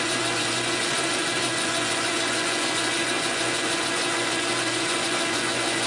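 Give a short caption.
JET metal lathe running under power through a turning pass: a steady hiss with a whine of several steady tones from the gear drive.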